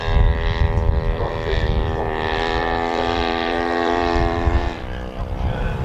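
The DLE 85cc single-cylinder two-stroke gas engine of a 1:3 scale RC Fokker D.VII biplane running in flight: a steady propeller drone that shifts slightly in pitch and drops a little in level about four and a half seconds in, over a low rumble.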